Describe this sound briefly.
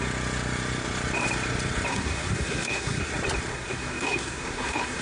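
Small motor-driven sugarcane-processing machine running steadily, with irregular knocks and rattles as cane stalks are pushed down through it.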